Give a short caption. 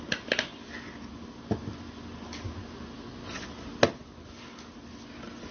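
Chicken momo filling being mixed by hand in a steel bowl: a handful of light clicks and knocks against the metal.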